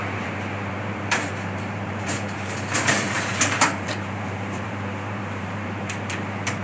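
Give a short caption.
Sheet-metal baking trays of cookie dough being slid onto the racks of a convection oven and the oven door shut: a string of metal clatters and knocks over a steady low hum.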